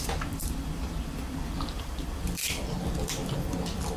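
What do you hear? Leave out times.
Snow crab shells being picked apart by hand, giving scattered sharp clicks and snaps.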